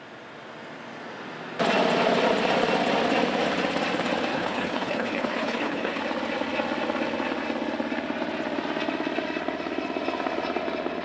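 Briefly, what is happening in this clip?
Helicopter engine and rotor noise, a steady whine over dense noise.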